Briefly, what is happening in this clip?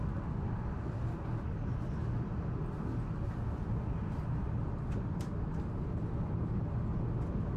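Régiolis bimode multiple unit (B 84500 series) running along the line on diesel power, a steady engine and wheel-on-rail rumble heard on board, with a few short high clicks scattered through it.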